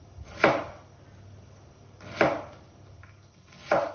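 Chef's knife dicing an onion on a plastic cutting board: three separate knocks of the blade meeting the board, each a second and a half or more apart.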